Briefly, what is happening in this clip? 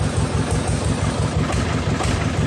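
An engine running steadily with a fast, even pulsing beat.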